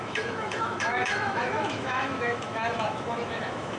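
Other people's voices talking in the background, quieter than the narrator, with a few small clicks.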